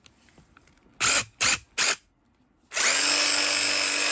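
DeWalt DCF887 cordless impact driver driving a DWACPRIR copper pipe cutter attachment with no pipe in it. The trigger is blipped three times in quick succession, then held for a steady, even whir near the end.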